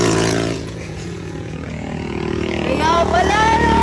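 Road traffic going by, a steady low engine hum that grows louder toward the end, with a high, wavering vocal sound from a person over it in the last second.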